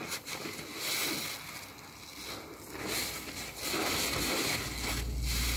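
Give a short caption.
A brand-new car sponge squeezed and kneaded by hand in thick cleaner lather.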